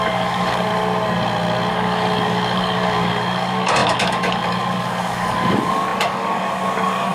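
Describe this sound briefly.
Hitachi EX120 hydraulic excavator's diesel engine running under load, with a steady hydraulic whine that wavers a little in pitch as the boom, arm and bucket work the soil. Several sharp metallic clanks come through.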